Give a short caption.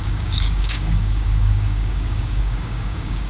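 Thin foil candy wrappers crinkling as they are peeled off small chocolates, in several stretches of rustling. A few soft knocks come as the chocolates are set down on a ceramic plate.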